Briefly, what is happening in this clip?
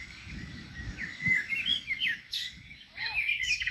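Several small songbirds chirping and singing in a dawn chorus.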